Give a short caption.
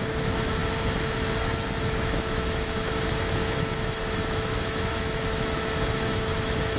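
An FPV model airplane's motor and propeller give a steady whine over heavy wind rush.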